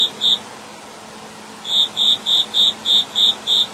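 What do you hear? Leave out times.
A cricket chirping indoors.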